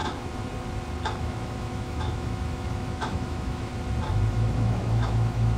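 Analog wall clock ticking faintly, about once a second, with a low hum underneath that grows louder in the last two seconds.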